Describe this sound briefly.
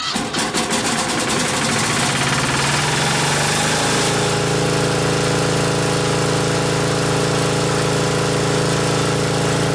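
Diesel engine of an Ingersoll-Rand MC-2A rotary screw air compressor being started: a brief spell of cranking.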